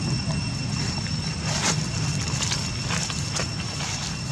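Dry fallen leaves crackling a few times under macaques moving on the ground, over a steady low rumble and a constant high-pitched whine.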